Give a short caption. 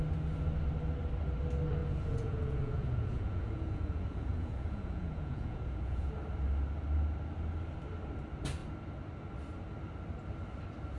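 Heard from inside the cabin, the traction-motor whine of a VDL Citea SLF 120 Electric city bus falls steadily in pitch as the bus slows to a halt.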